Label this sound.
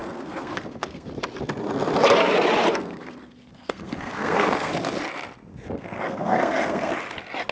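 skateboard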